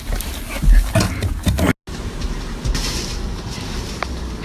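Wolfdog puppies mouthing and knocking a white dog-door panel against a wooden dresser, giving quiet, scattered knocks and scrapes, with a brief high squeak about four seconds in.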